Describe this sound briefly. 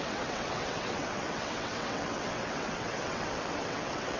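Steady rushing of water, loud and even.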